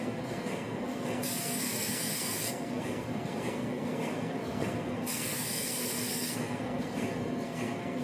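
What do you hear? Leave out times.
YHM CF-303 CNC spring coiling machine running over a steady hum, with fine medical wire feeding through its coiling tools. It goes in a regular cycle.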